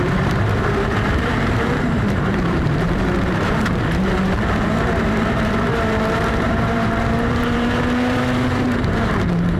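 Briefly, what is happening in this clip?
Autocross car's engine heard from inside the stripped cabin, revved hard up and down as it is raced through corners.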